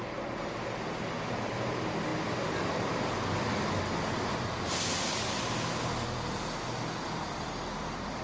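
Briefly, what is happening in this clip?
A Chiltern Railways diesel multiple unit running into the platform, its underfloor diesel engine drumming steadily under the rumble of the wheels on the rails.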